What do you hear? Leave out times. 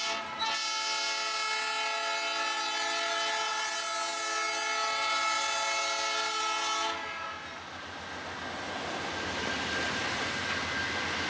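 Lead diesel locomotive, GE C40-8W, sounding its multi-tone air horn in the grade-crossing signal: two long blasts, a short one, and a final long one. After the horn stops, the rumble of the approaching locomotives' diesel engines builds.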